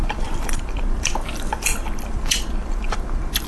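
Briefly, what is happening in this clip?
Close-miked chewing of tteokbokki rice cakes and ramen noodles, with many scattered sharp clicks and smacks, over a steady low hum.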